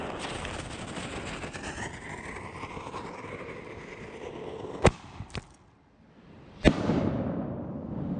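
Consumer artillery salute shells going off over wind noise on the microphone. A sharp bang comes about four and a half seconds in, with two small pops after it. About two seconds later comes the loudest report, which trails off in a rumbling echo.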